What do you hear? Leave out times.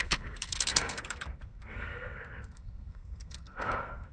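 Footsteps on dry grass and dirt, with a jangling rattle of carried gear as the walker moves.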